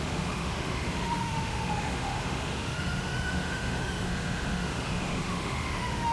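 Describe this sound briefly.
Emergency vehicle siren wailing.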